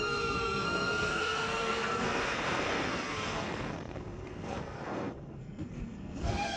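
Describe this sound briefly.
FPV racing quadcopter's brushless motors and propellers.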